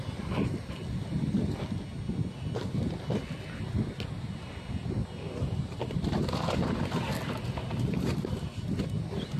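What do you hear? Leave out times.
Irregular scuffing and scraping on sand and gravel with scattered knocks, as a man grapples with a large sea turtle and heaves it off its back.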